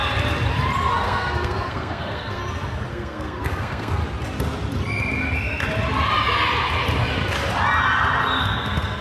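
Balls bouncing on the hard wooden floor of a large sports hall, a few sharp thuds, amid echoing shouted calls from players and people in the hall.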